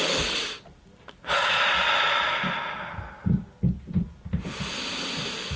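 A man taking slow, deep breaths close to the microphone to calm himself: a short breath at the start, then a long one that fades out over a second and a half, then a softer one near the end, with a few faint low knocks in between.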